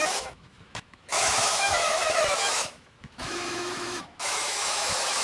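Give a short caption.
Corded handheld power tool cutting plywood, running in four bursts of a whining motor with short pauses between; the third run is quieter and lower in pitch.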